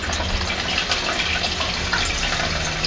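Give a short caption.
Water trickling and dripping steadily in a home aquarium, a constant run of small splashes and drops.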